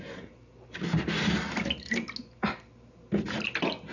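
A slotted plastic spoon sloshing and splashing through shallow water in a tub, with water dripping off it, as minnows are scooped up. The splashing starts about a second in and comes in several goes, with a short sharp splash near the middle.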